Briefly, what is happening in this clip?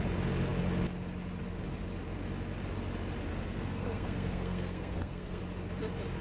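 Inside an Optare Versa single-deck bus on the move: steady low engine rumble and road noise.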